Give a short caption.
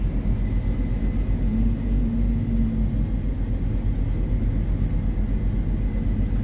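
Steady drone of a tractor pulling a grain cart and a Case IH Axial-Flow combine harvesting alongside, heard from inside the tractor cab, with a thin steady whine over the low rumble.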